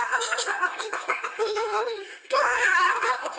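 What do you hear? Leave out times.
A baby and a woman laughing together in three bouts.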